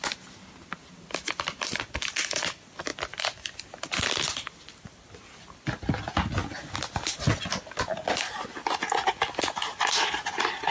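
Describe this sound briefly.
Plastic sample collection bag crinkling and rustling in the hands as it is folded, sealed and packed into its return box.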